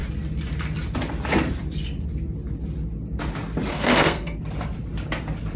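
Paper gift bags being handled and rustled as items are packed back in, with short crinkles, the loudest about three and a half seconds in.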